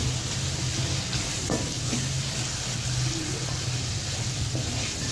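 Onion, tomato and spice masala sizzling in hot oil in a metal kadhai as it is roasted (bhuna), with a spatula stirring and scraping through it and a few light knocks of the spatula against the pan, one clearer about two seconds in.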